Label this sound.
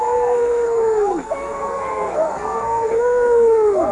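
crowd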